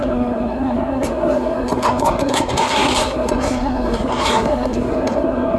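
Wooden stir stick scraping and tapping lightly against the resin-coated edge of an MDF heart, in short scrapes and a few clicks over a few seconds, the sharpest click about two seconds in. A steady low hum runs underneath.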